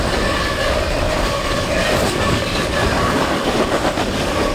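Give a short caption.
Freight cars of a CN train rolling past close by: a steady rumble and rattle of steel wheels on the rails, with scattered clacks at the rail joints and a thin steady whine underneath.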